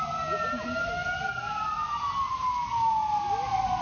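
Fire engine's wailing siren going by. Its pitch rises for about a second and a half, falls slowly until near the end, then starts to rise again.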